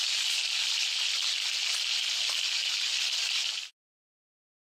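Food sizzling in hot oil: a steady frying hiss with small crackles that cuts off abruptly about three and a half seconds in.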